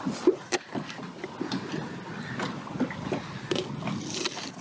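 Knives chopping vegetables on a wooden cutting board: a run of irregular knocks and scrapes.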